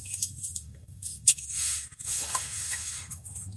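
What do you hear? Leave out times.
Steady low hum of a car's interior, with faint scattered clicks and rustles as soda is drunk from a plastic bottle.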